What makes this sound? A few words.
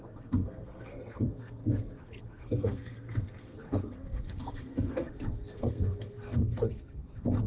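cutlery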